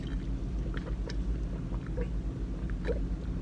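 Someone drinking soda from a plastic bottle: a few faint swallows from about two seconds in, with small clicks of the bottle, over a low steady hum.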